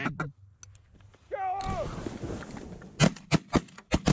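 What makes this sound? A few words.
duck call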